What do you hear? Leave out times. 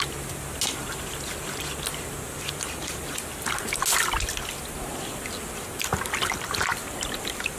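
Hands scrubbing potatoes in a plastic basin of water: scattered splashes, sloshing and knocks of the potatoes.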